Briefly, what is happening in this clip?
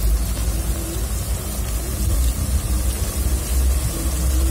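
Sliced garlic, ginger and green chillies frying in hot oil in a pot: a steady sizzle as they wilt.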